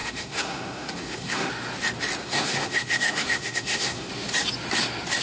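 Emery cloth rubbing in quiet, irregular scratchy strokes against the terminals of a GM 3.1-litre engine's ignition coil pack, scrubbing off rust and corrosion.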